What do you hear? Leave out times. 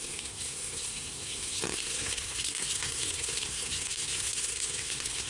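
Potato and chicken cutlets shallow-frying in very little oil in a frying pan, a steady sizzle.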